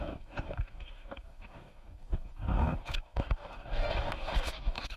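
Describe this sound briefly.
A dog panting close to the microphone of a camera strapped to its chest, with rubbing noise and scattered sharp knocks on the camera as it is jostled and handled.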